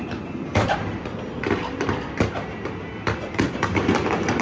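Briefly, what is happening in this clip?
Aerial fireworks display: firework shells bursting with repeated sharp bangs.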